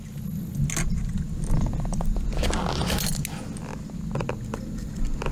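Metal clinks and rattles of a buzzbait's wire frame, blade and hooks as a small northern pike is unhooked by hand beside a kayak, in scattered bursts over a low, steady rumble.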